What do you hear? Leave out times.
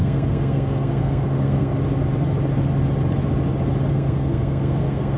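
Light helicopter's engine and main rotor running steadily, heard from inside the cabin as a loud, even drone with a strong low hum.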